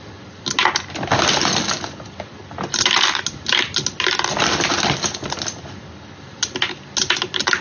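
Hard cocoa butter wafers dropped by hand into a plastic measuring jug, clicking and clattering against each other and the plastic in three bursts of rapid clicks.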